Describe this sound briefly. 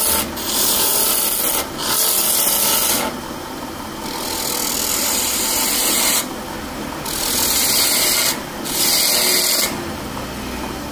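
Wood lathe running while a turning tool cuts and scrapes the spinning wood in passes, a steady hiss that stops and starts. A steady low motor hum runs under it in the first part.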